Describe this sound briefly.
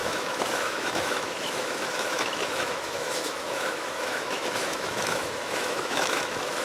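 Steady hiss of a car's tyres running on a rain-wet road, with a faint steady hum and scattered small clicks.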